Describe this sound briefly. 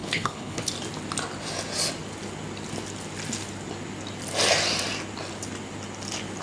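Close-up mouth sounds of eating pork curry with rice: soft wet chewing and lip smacks, with squishy sounds of the hand mixing rice and curry.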